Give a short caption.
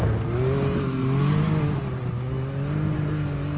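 Can-Am Maverick side-by-side's engine revving up and down as it slides and spins in snow.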